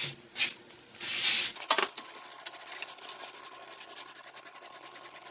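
Antifreeze glugging in three bursts as it is poured from a plastic jug into the engine's cooling system, followed about one and a half seconds in by a few sharp clinks, then a faint fast ticking.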